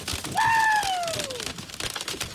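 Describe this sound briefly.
Heavy rain drumming on a moving vehicle's roof and windshield as a dense, steady patter of fine ticks.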